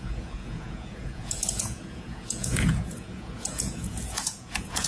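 Computer keyboard keys clicking in short bursts of a few strokes, with pauses between, as a line of code is typed.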